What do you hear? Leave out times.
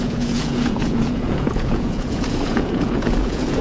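Canyon Torque:ON electric mountain bike riding down a dirt and leaf trail: tyres rolling over the ground, with the chain and frame rattling and scattered knocks over bumps, and wind on the microphone.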